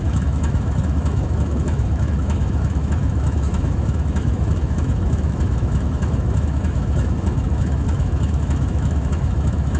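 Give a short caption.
GE ES44AC locomotive's GEVO-12 V12 four-stroke diesel engine idling steadily, a deep, even sound.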